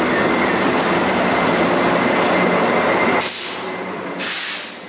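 Taiwan Railways E400-class electric locomotive and its train passing close by as it pulls out, a dense steady rolling rumble with a thin high-pitched tone running through it. About three and a half seconds in the rumble drops away sharply, and two short high hisses follow before the sound fades.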